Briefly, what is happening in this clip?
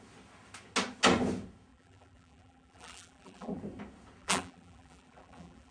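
A door being handled and moved: a run of sharp knocks and clunks.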